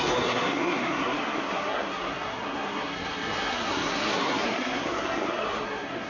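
Road traffic: vehicles passing along a city street. The tyre and engine noise swells twice, once about half a second in and again around four and a half seconds in, then fades.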